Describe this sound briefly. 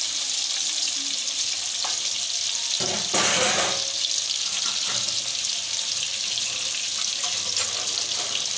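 Hilsa fish steaks sizzling steadily in hot mustard oil in a kadai.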